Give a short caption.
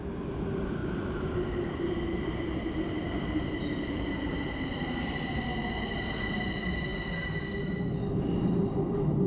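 Metro train heard from inside the car.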